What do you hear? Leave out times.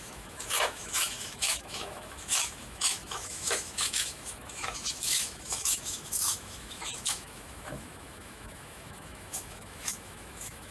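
Paper being handled.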